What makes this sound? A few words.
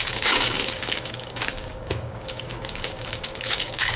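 card pack wrapper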